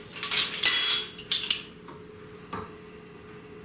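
Measuring spoons and a small extract bottle clinking and rattling in hand, a few clinks in the first two seconds, then a single light click near three seconds.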